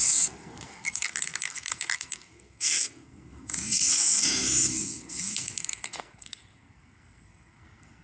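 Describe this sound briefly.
Aerosol spray paint can spraying in short bursts: four hisses, the third very brief and the last the longest. Scattered short clicks come between the bursts.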